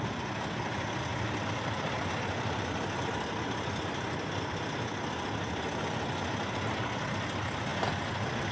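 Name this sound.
truck engine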